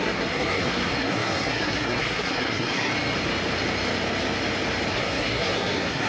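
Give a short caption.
Truck engine running steadily while the clutch is tried out after a new clutch master cylinder kit was fitted to cure a leak.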